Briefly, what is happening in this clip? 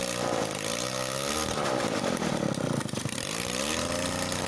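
Bajaj Sunny scooter's two-stroke engine running on its stand, revved up and down again and again with the throttle.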